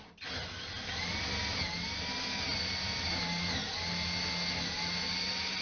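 Cordless drill boring a hole through a plywood camper wall: the motor starts about half a second in and runs steadily under load, its whine wavering slightly in pitch.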